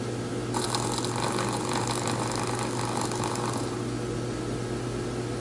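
Reel mechanism of a miniature steel slot machine, set going by its lever, spinning with a rapid clicking whir that starts about a second in and stops after about three seconds.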